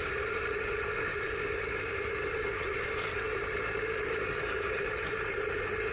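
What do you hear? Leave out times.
Electric shop-style coffee grinder running steadily, grinding a seed mix of oats, sesame, split dal and flax seeds on a fine espresso setting.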